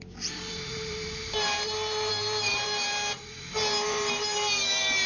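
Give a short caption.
Handheld high-speed rotary tool with a small cut-off wheel grinding welds on a steel floor pan, a steady high whine.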